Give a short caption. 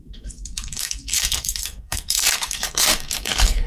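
Foil trading-card pack of Panini Contenders football cards being torn open and crinkled by hand, in several sharp crackling rips.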